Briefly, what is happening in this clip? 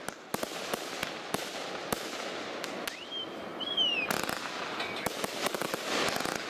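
Aerial fireworks display: a dense run of shell bursts with bangs and crackling.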